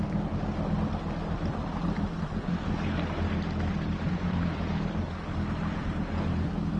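Yamaha GP1800R SVHO jet ski's supercharged four-cylinder engine running at a steady low speed, with water rushing along the hull.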